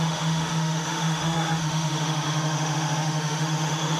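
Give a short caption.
Electric motors and propellers of a camera drone droning steadily in flight, heard close from the onboard camera.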